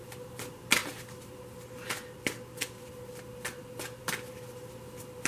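Oracle cards being shuffled by hand: an irregular run of crisp flicks and snaps of card stock, over a faint steady hum.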